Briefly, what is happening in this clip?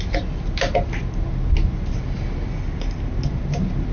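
Scattered small metal clicks and taps of a screwdriver working the terminal screws on an e-bike's lead-acid battery.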